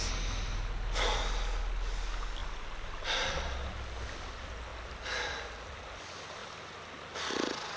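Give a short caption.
A person breathing heavily.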